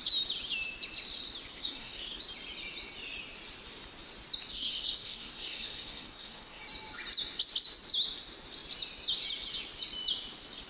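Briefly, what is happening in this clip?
Dense chorus of many small birds chirping and twittering.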